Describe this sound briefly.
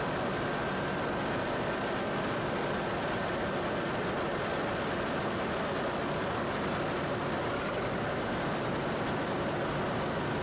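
Combine harvester running under load during the rye harvest, its engine and threshing machinery heard from inside the cab as a loud, steady machine drone.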